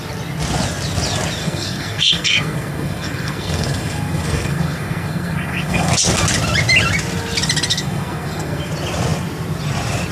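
Flock of budgerigars chirping and chattering, with wings fluttering. Two loud sharp sounds come about two seconds in and another about six seconds in.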